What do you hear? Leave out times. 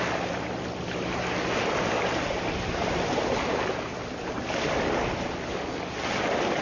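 Small waves washing onto a stony shore.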